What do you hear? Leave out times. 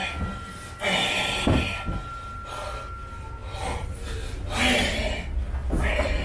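Heavy, noisy breaths and snorts, coming in repeated surges from a person under a bedsheet.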